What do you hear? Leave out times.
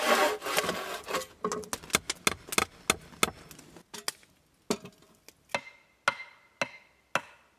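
Hand work on wood: bouts of rough scraping and rasping alternate with sharp knocks.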